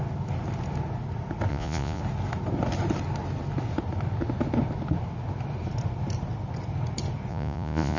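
A plastic-wrapped cardboard box being turned over in the hands: faint crinkles and small clicks of the cellophane and card, scattered and thickest about two and a half seconds in and near the end, over a steady low hum.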